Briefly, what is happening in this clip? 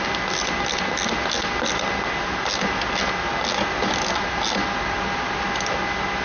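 Small socket ratchet clicking in short, irregular runs as a nut is tightened down on a circuit breaker's terminal post.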